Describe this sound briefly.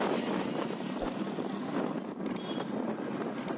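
Motorcycle ride heard from the bike: steady engine and road noise mixed with wind rushing over the microphone, as traffic passes.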